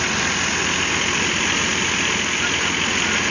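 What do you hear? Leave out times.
Massey Ferguson 240 tractor's three-cylinder diesel engine running steadily under load, driving a wheat thresher.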